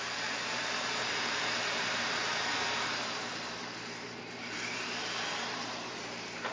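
Handheld electric drill running continuously as its bit bores into a piece of elk antler, the bit grinding through the antler. About four to five seconds in, the drill's pitch dips and then climbs again.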